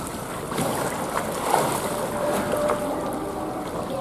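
Water splashing and lapping as bottlenose dolphins swim at the surface of a pool, with a few sharper splashes, the loudest a little under two seconds in.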